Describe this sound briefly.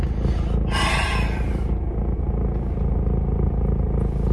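Steady low hum of a car idling, heard inside the cabin.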